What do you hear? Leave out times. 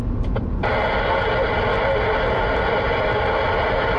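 Steady road and engine noise inside a moving car, with a CB radio loudspeaker cutting in several times. The transmissions are weak and noisy, the speech in them barely intelligible: the signal is fading with distance from the base station's makeshift aerial.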